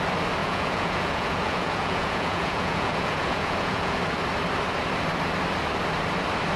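Steady rushing noise on a Boeing 767-300ER flight deck in flight: an even hiss of air that does not change.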